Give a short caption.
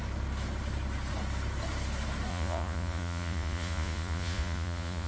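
Stationary engine on a concrete-pouring job running steadily at constant speed, a loud even drone with a strong low hum.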